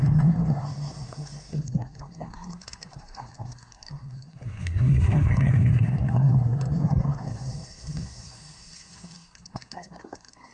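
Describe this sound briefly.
Scuba diver breathing through a regulator underwater.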